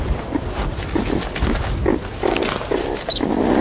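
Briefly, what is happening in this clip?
Meerkat pups digging in a burrow.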